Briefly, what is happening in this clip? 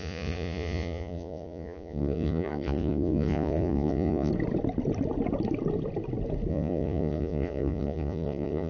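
Scuba diver breathing through a regulator, heard underwater: three breaths, each a short hiss as the regulator delivers air.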